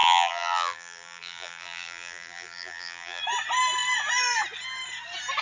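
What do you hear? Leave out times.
Several Sweater-line gamecocks crowing in the yard, one call after another and often overlapping.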